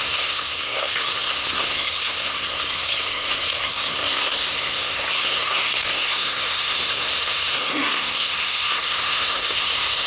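Chicken breasts sizzling in butter and oil in a cast-iron pot, with a wooden spatula scraping and knocking against the pot as they are turned to brown. The sizzle grows louder for a couple of seconds near the end.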